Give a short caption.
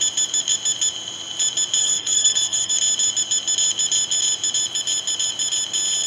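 Electrosmog meter's audio output sounding a steady high-pitched buzzing tone, overlaid with stretches of rapid pulsed chatter that start and stop, Morse-like: the meter rendering a pulsed radio signal it is picking up in the 300 MHz–3 GHz band.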